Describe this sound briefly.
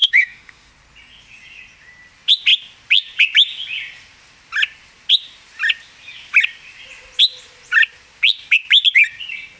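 Red-whiskered bulbul singing.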